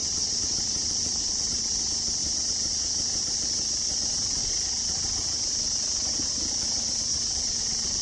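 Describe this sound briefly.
Trail motorcycle engine running while being ridden along a dirt track.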